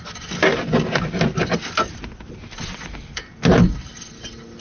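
Metal oil dipstick being wiped in a cloth rag and handled, with short rubbing and scraping sounds and light clicks. One loud thump comes about three and a half seconds in.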